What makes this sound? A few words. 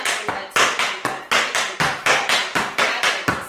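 tap shoes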